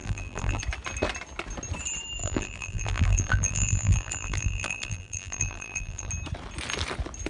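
Footsteps crunching down a loose, stony trail, with trekking-pole tips clicking against rocks in an irregular patter. A thin, steady high ringing, like a small bell, comes and goes over the clicks.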